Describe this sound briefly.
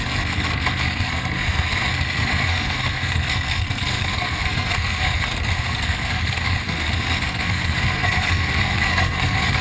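Motorcycle cruising at a steady speed: a constant engine rumble under loud wind rushing over the microphone, with no shifting or revving.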